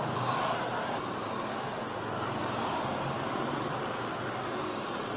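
Steady roadside traffic noise from motorcycles and cars passing on the street.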